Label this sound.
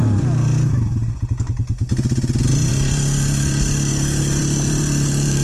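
ATV engine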